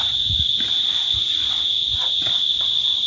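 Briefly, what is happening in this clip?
Steady, unbroken high-pitched drone of insects such as crickets, with faint soft rustles and squelches of a hand mixing chopped seasoned vegetables in a plastic bowl.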